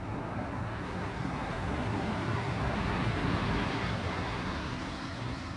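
Small ocean waves breaking and washing up a sandy beach, the surf hiss swelling to a peak about halfway through and easing off near the end.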